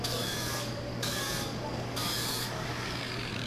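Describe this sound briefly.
Power grinder grinding a piece of metal, giving a gritty hiss in several passes with short breaks between them.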